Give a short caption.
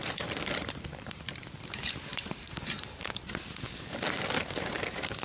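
Wood campfire crackling, with irregular sharp pops and snaps throughout.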